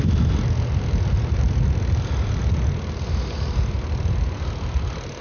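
Low, steady rumble of a bicycle ride: wind on the microphone and tyres rolling over cracked asphalt, with a couple of knocks at the start from bumps in the path. It eases off somewhat near the end.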